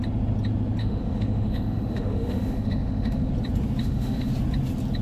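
Semi-truck cab's indicator flasher clicking in an even rhythm, about two to three clicks a second, over the steady low hum of the diesel engine.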